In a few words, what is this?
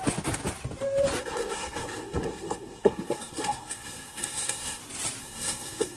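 plastic bag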